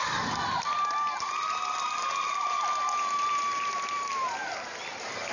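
A crowd of children cheering and shouting, with one voice holding a long high cry for about three and a half seconds.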